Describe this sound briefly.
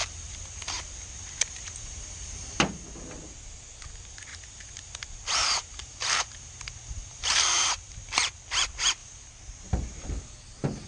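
Short clicks and rattles of handling.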